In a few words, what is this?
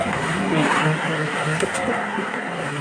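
room ambience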